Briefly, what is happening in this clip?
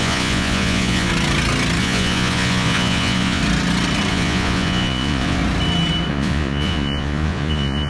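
Steady, loud machinery drone.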